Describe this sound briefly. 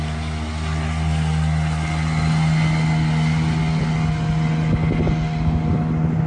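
Yamaha 5 hp outboard motor running steadily at speed as a small boat planes past, with water splashing.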